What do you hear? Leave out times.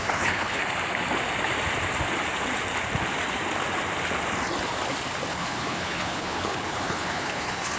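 A herd of water buffalo wading through shallow muddy water, a steady splashing of many hooves and legs in the water.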